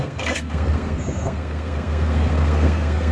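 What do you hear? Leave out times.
Short scattered rubbing and splashing sounds from a hand wiping water over a wet oak slab.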